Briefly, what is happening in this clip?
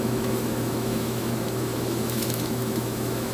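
A steady low hum, with a few faint rustles and light taps from hair being handled.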